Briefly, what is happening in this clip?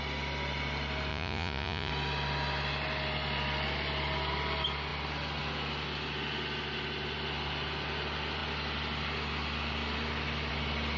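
John Deere 4044M compact tractor's diesel engine running steadily as it works dirt with its rear blade, a faint whine rising and falling over the drone.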